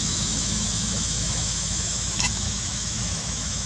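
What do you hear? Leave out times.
Steady outdoor background noise: a high hiss over a low rumble.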